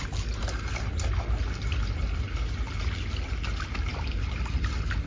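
Soft small splashes and trickling as a lure is twitched across the surface of shallow, weedy water, over a steady low rumble.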